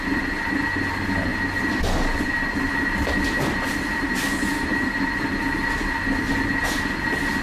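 Thermomix TM6 kitchen machine running while cooking at 120 °C, a steady whine over a low hiss. A single loud knock about one and a half seconds in, and a few lighter clicks, from dishes being handled.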